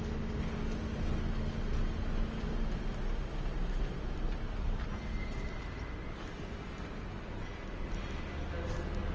Bahnhofstraße, Eisenach, Germany - Eisenach ambience - inside and outside train station
Reverberant interior space, vehicle and people.
Recording gear: LOM MikroUsi Pro, Zoom F4 field recorder.
Thüringen, Deutschland, July 2020